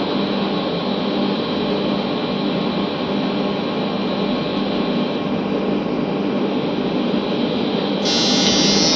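ALe 642 electric railcar humming steadily as it pulls out of the station. About eight seconds in, it turns suddenly louder with a higher whine added.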